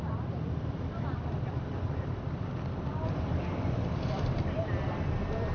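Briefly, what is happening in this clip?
Steady low rumble and road noise of a moving vehicle, with people talking in the background.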